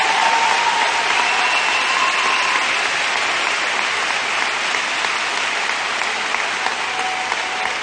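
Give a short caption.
A large crowd applauding.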